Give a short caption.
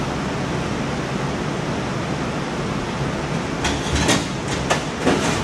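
Steady, even background noise.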